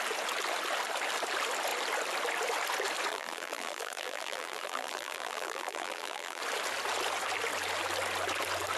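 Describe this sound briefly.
Steady rushing sound of flowing water, like a stream, unchanging in level.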